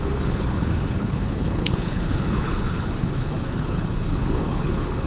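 Yamaha NMAX scooter's engine running with road and traffic noise, a steady low rumble while riding in slow traffic, with a brief tick about two seconds in.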